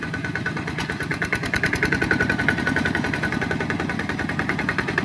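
Kubota RT120 walking tractor's single-cylinder diesel engine running with a steady, rapid putt, working under load as its cage wheels churn through mud. It gets a little louder about two seconds in.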